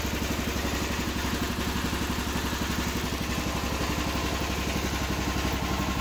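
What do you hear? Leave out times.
Homemade garden tractor's small engine running steadily, driving its hydraulic pump.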